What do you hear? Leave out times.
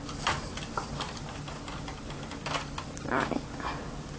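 A few faint, scattered clicks of LEGO plastic pieces being handled and pressed together on a table.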